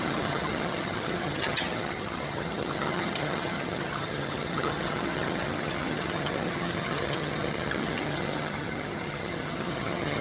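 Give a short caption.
Pot of beef and potato stew in green chile sauce simmering with a steady bubbling.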